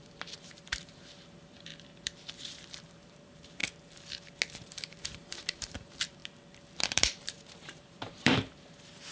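Split ring pliers opening a steel split ring and a swivel and solid ring being worked onto it: scattered small metallic clicks and ticks with the crinkle of nitrile gloves, and two louder handling noises late on.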